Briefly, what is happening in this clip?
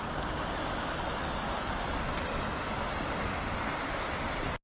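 Steady outdoor background noise, an even rushing hiss with no distinct events.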